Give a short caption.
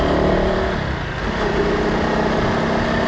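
Motorbike engine running in street traffic.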